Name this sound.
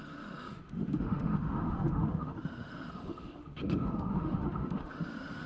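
scuba regulator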